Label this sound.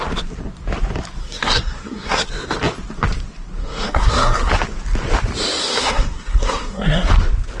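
footsteps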